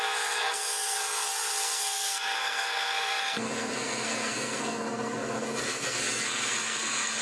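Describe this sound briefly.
Wen 8-inch benchtop drill press running, its bit cutting into a 1075 high-carbon steel knife blank: a steady motor hum under the scraping of the bit in the steel.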